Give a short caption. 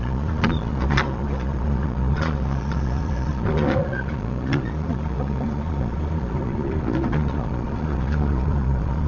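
JCB 3DX Eco backhoe loader's diesel engine running steadily while its backhoe bucket scrapes and drags through crushed stone gravel.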